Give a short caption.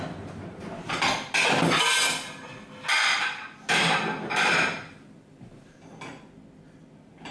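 Ceramic bowls and plates clinking and clattering as they are lifted out of a dishwasher rack and stacked: irregular knocks with brief ringing.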